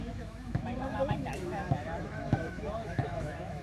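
A volleyball struck several times during a rally: a handful of short, sharp slaps spread over a few seconds, under steady chatter from a crowd of spectators.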